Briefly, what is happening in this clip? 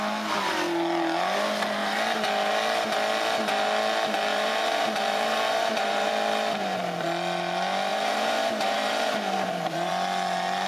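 Suzuki Samurai's engine working hard as it climbs a steep dirt bank.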